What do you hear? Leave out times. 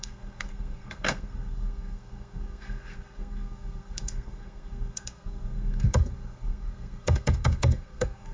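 Computer keyboard keystrokes and clicks at irregular intervals.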